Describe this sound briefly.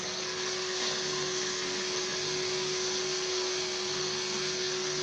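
Kärcher washing vacuum (spray-extraction upholstery cleaner) running steadily with a constant whine, its upholstery nozzle drawn across a fabric sofa seat, sucking cleaning solution and water back out of the fabric.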